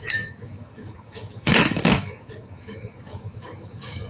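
A glass bowl clinking a couple of times against the plate as the green peas are tipped out of it, then two short, louder knocks about two seconds in.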